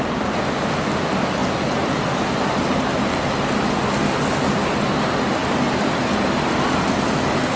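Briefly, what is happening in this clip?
Steady wash of choppy water and wind on the microphone.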